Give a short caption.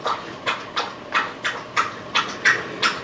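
A dachshund lapping water from a bowl.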